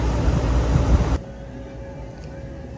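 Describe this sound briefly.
Brand-new Lennox air-conditioning condenser running: a steady drone of compressor and fan.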